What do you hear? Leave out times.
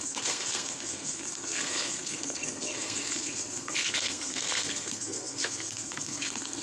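Dry leaves burning in the firebox of a clay mud stove, crackling with many sharp pops.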